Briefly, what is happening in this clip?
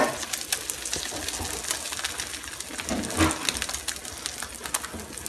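Eggs and mushrooms frying in a cast iron skillet: a steady sizzling hiss with scattered small pops and crackles.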